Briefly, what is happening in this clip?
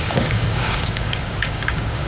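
A few sharp clicks and knocks as an LG projector is handled on a hard plastic case.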